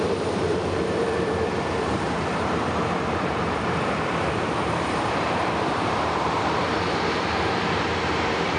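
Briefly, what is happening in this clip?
Engines of an easyJet Airbus A320neo-family jet airliner running with a loud, steady rush.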